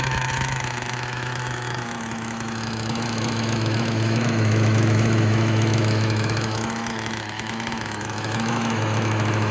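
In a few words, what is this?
RC boat engine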